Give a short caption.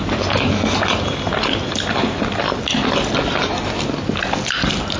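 Mouth sounds of chewing garlic naan soaked in curry gravy, a dense run of small wet clicks and bites.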